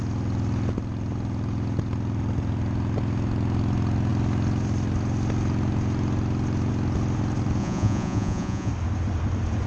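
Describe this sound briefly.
Motorcycle engine running under way.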